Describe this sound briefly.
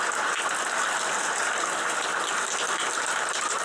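Steady rain falling, with irregular sharp ticks of drops hitting nearby surfaces.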